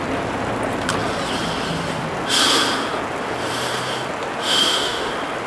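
A man breathing sharply in through the nose twice, about two and a half and four and a half seconds in, over a faint steady low hum.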